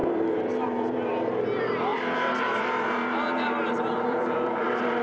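A live rock band's sustained droning sound through the stage PA: held tones that stay level without a beat, with crowd voices underneath.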